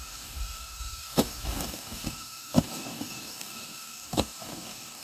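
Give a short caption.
Dried corn cobs knocking and clattering together as they are tossed and spread by hand on a woven mat.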